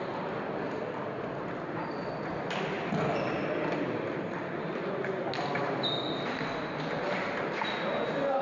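Table tennis balls ticking off tables and bats in several rallies at once, in irregular sharp clicks, over a steady murmur of voices in a large hall.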